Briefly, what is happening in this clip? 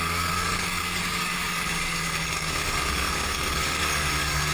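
Go-kart engine heard from the driver's seat, revving up along the straights and dropping in pitch into the corners, several times over.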